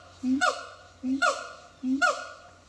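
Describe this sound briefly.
Siamang calls.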